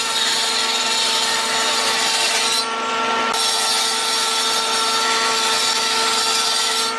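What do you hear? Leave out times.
Short bursts of rapid clicking.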